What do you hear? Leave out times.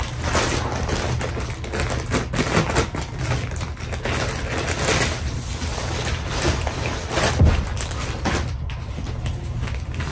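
Plastic packaging of a diamond painting kit crinkling and rustling as it is unwrapped and handled.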